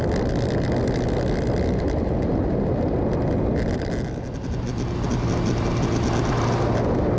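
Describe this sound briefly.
Motorcycle engine running at road speed under a heavy rush of wind on the microphone.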